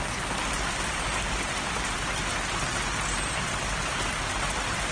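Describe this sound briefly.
Steady rain, with many drops pattering on a corrugated plastic roof overhead.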